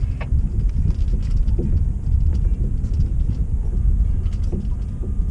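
Wind buffeting the microphone on a small sailboat under way: a loud, uneven low rumble, with a few faint ticks and knocks.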